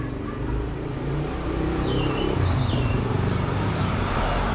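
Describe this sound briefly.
A motor vehicle engine running steadily in the background, with short high bird chirps a few times, often two in quick succession.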